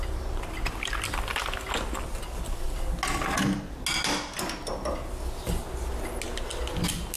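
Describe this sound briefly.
Scattered metal clinks and knocks of hand tools and fasteners as the rocker cover is taken off an MGB's four-cylinder engine.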